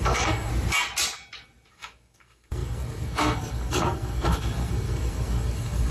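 Small, faint clicks and taps of metal parts being fitted together by hand as a metal-frame shoe rack is assembled, a few at a time, with the sound cutting out completely for about a second and a half near the start.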